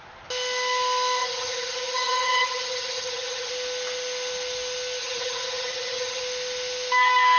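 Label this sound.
CNC router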